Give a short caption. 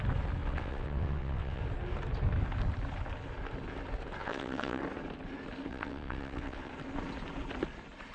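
Wind buffeting the microphone as a mountain bike descends a rocky dirt singletrack, with tyres crunching over loose rock and the bike clicking and rattling over bumps.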